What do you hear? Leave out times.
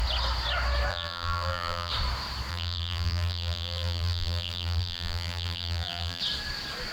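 Birds chirping, with quick high chirps throughout and a chicken clucking now and then, over low rumbles of wind on the microphone that come and go.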